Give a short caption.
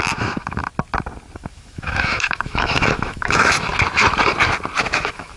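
A hiker breathing hard close to the microphone, with scraping and rustling of clothing and footsteps on rock.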